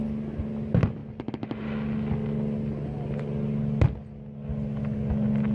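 Aerial fireworks shells bursting: two booms close together about half a second in, a quick string of crackles, then one sharp bang about three and a half seconds in. Under them runs the steady hum of an idling engine.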